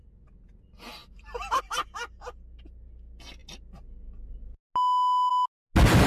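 A man laughing in short repeated bursts, then a single steady beep of under a second about four and a half seconds in. A loud explosion blast follows right after it near the end.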